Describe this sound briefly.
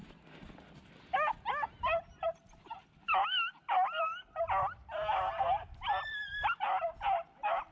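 A pack of beagles baying as they run a rabbit's scent trail.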